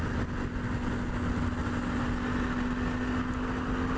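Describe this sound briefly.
Suzuki GS 150 single-cylinder four-stroke motorcycle engine running at a steady cruising speed, with heavy wind rush on the rider's microphone.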